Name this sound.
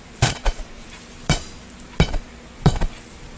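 ball tapping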